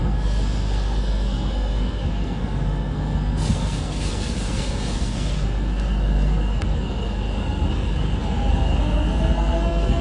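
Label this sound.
electric train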